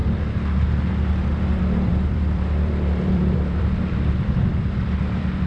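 Tiller-steered outboard motor running steadily at cruising speed, with a steady low hum and the rush of wind and water past the boat.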